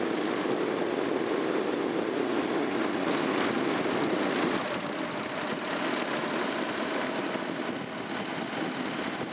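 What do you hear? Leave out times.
Honda NC700X parallel-twin engine running under way, mixed with steady wind and road rush on an on-board camera microphone.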